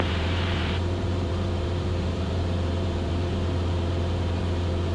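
Cessna 172S's four-cylinder Lycoming engine and propeller droning steadily in cruise, heard inside the cabin. A brief hiss stops about a second in.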